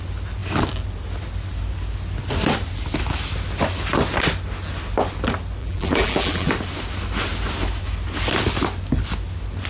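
Cut-up cotton bedsheet rags rustling and brushing as they are gathered by hand and pushed into a paper bag, in about a dozen short, irregular rustles.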